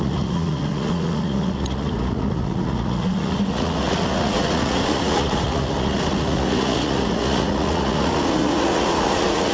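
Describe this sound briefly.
Race car engine heard from inside the cockpit.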